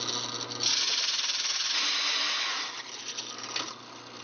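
A drill-driven hole saw cutting into plywood: the motor runs with a steady hum while the teeth rasp through the wood. The cutting is loudest from about a second in to about three seconds in, then eases.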